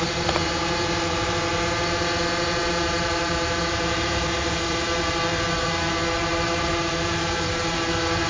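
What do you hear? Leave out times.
Iconic X quadcopter's four DYS D4215 650kv brushless motors spinning 10-inch propellers in steady flight: an even, multi-toned buzzing whir that holds its pitch.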